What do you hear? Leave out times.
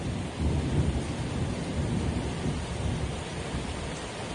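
Heavy rain falling steadily with thunder.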